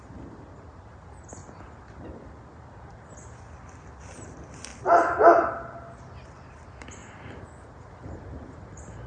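A dog barks twice in quick succession about four and a half seconds in, over the faint, steady rumble of a jet airliner passing high overhead.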